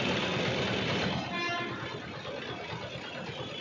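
Busy urban road traffic: vehicle engines, including a tractor and auto-rickshaws passing, with a short horn toot about one and a half seconds in.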